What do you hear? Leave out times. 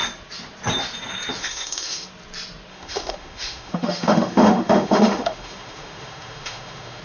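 Kitchen pots and utensils clattering: a few light clinks early, one with a brief ring.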